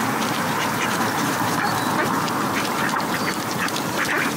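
Mallard ducks and ducklings feeding on bread crumbs: faint, scattered short quacks and clicks, coming more often near the end.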